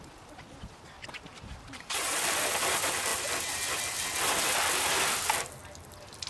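Water sprayed from a hose nozzle onto the side of a car, rinsing the soap off the painted body panel: a steady spray hiss that starts suddenly about one and a half seconds in and cuts off about three and a half seconds later.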